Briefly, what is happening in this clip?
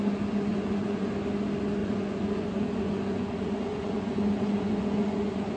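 Steady machine hum, a low drone with a higher tone above it, with a few light clicks scattered through it.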